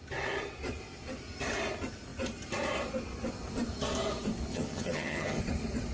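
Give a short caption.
Narrow-gauge steam locomotive drawing slowly into a station.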